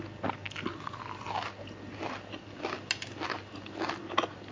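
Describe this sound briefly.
Close-up chewing and crunching of a mouthful of miang kham, a leaf wrap filled with fried red weaver ants, as a run of irregular crisp crunches.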